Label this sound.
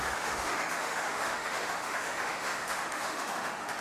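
applause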